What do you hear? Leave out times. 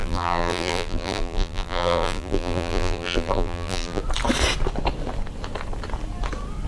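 Close-miked mouth sounds of chewing and smacking on a mouthful of soft cream layer cake. Short clicks and scrapes of a metal fork cut through the cake onto its foil board.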